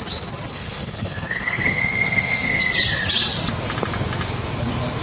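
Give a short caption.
Forest ambience.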